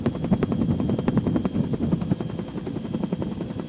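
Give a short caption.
Helicopter in flight.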